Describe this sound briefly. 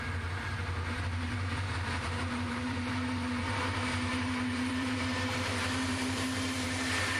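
Freight train hauled by three G-class and XR-class diesel-electric locomotives approaching and passing, a steady deep engine drone that swells as they draw near.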